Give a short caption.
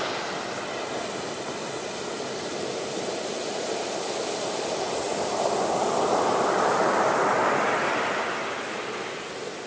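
Ocean waves breaking and washing over the shore.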